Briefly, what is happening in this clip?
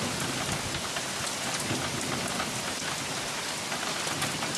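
Steady rain falling through a thunderstorm, with low rumbles of thunder coming and going.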